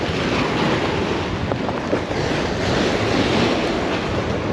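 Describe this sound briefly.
Wind buffeting the microphone over the steady wash of surf.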